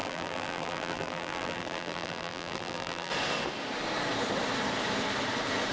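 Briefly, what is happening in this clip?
A coach's engine and road noise heard from inside its front cabin at highway speed.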